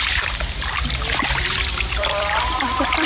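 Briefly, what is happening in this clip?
Hands groping and splashing in shallow muddy paddy water while feeling for fish, with irregular sloshes and splashes.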